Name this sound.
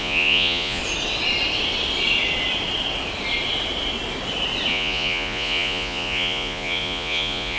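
birds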